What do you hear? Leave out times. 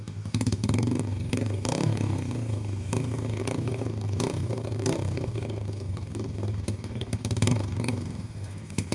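Modified single-cylinder four-stroke motorcycle engine (56 mm bore, stroker crank, grind cam, 32 mm carb) running through a Noo Lamluka 'Super Open' open exhaust. It is revved repeatedly, the pitch rising and falling, with sharp clicks throughout.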